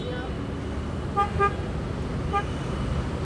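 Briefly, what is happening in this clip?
Busy road traffic: the steady engine rumble of cars and motorbikes.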